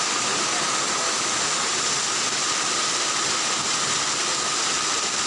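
Steady rush of water pouring over a small waterfall into a rocky stream, an even hiss with no breaks. A thin steady tone sits faintly under it.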